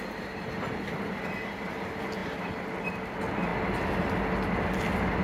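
Passenger railcars, an open-air car and a caboose, rolling slowly along the track: a steady rumble with a low hum and a few faint clicks from wheels and couplers, growing a little louder about halfway through.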